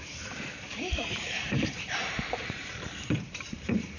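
Small magnet-loaded toy cars being handled and rolled on a tabletop, with a few sharp knocks against the table or each other: one a little under two seconds in, one past three seconds, and a loud one just before the end, over a steady hiss.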